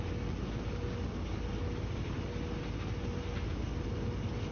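Steady low hum and hiss of background room noise, with a faint steady whine running through it.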